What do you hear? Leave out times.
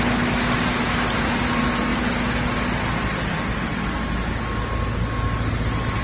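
Fire engine's engine and pump running steadily under heavy load, feeding five hose lines at the full capacity of the hydrant. A steady drone with a few held tones over it.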